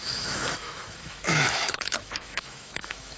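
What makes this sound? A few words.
fabric rustling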